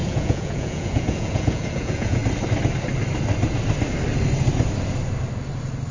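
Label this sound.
train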